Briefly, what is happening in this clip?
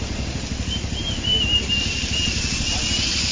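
Cooking oil poured onto chopped onion and beans on a hot flat griddle, sizzling.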